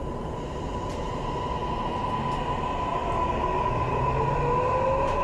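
Toei Mita Line 6500 series train with Mitsubishi hybrid-SiC VVVF inverter control, heard from inside the car while it gets under way. A steady high tone sits over running noise that grows louder. From about three and a half seconds in, a second whine rises steadily in pitch as the train accelerates.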